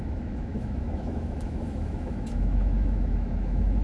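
Low, steady vehicle rumble heard from inside a car's cabin, growing louder about two and a half seconds in.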